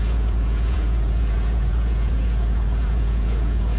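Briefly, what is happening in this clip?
A small boat's motor running steadily under way: a loud, even low drone.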